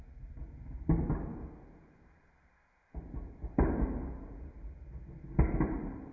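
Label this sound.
knock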